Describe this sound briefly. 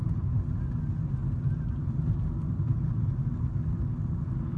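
Steady low rumble of a car's engine and tyres heard from inside the cabin while driving along a road.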